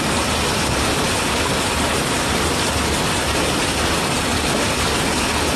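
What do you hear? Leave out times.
Automatic paper shopping bag making machine running in production: a steady, dense mechanical clatter with a regular beat as bags are formed and delivered.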